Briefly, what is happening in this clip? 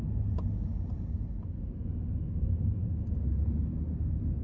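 Steady road and engine rumble of a car driving at speed, heard from inside the cabin, with a few faint clicks scattered through it.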